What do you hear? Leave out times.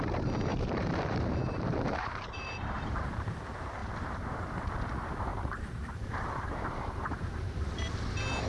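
Rushing wind buffeting the microphone in flight, under a paraglider variometer's quick repeated beeps.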